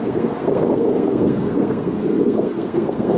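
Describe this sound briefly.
Wind buffeting the microphone in uneven gusts, a low rumbling rush that swells and dips throughout.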